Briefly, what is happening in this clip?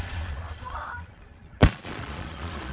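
Aerial firework shells bursting overhead.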